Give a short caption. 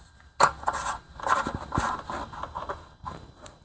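Hands handling a lawnmower's air filter and its plastic housing: irregular light scrapes, rustles and small clicks with short quiet gaps between them.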